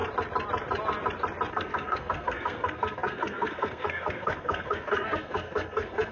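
Vintage single-cylinder tractor engine running with a slow, even chug of about five beats a second.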